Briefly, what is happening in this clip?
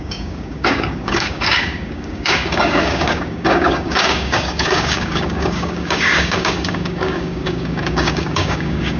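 Irregular plastic clicks, knocks and rattles of a Brother HL-L2321D laser printer's casing and covers being handled and pried apart.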